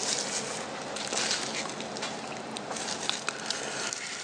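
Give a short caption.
Thin disposable plastic gloves crinkling and rustling as they handle a clear plastic cup of crumbly beetle mat.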